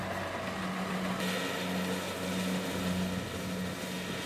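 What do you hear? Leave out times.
Kubota DC-70 Plus rice combine harvester working in the field: its diesel engine running steadily under load, a low even hum with the dense mechanical rush of the cutting and threshing gear over it.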